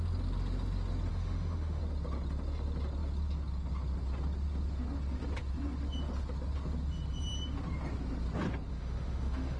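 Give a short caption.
Dodge M37 truck's engine running with a deep, steady rumble as it drives over rough dirt, after a short opening stretch of another vehicle's engine running.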